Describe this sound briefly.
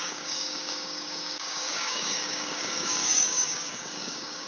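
Table saw ripping a hardwood board lengthwise: the blade cuts with a steady rasp over a constant motor tone, louder and softer as the board is fed through.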